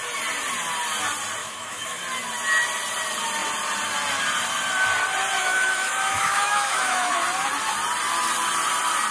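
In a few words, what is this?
circular saw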